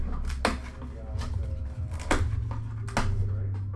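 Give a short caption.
A Leaf Lumber hockey card box being handled and opened by hand: irregular clicks, taps and scrapes of cardboard and packaging, over a steady low hum.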